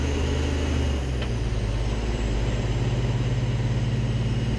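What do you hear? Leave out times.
Peterbilt semi truck's diesel engine accelerating through several gears: its pitch climbs in each gear and drops back at each shift.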